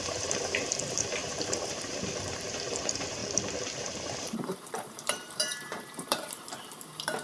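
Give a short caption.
Breaded chicken cutlets deep-frying in hot oil in a steel pan: a steady sizzle with scattered pops.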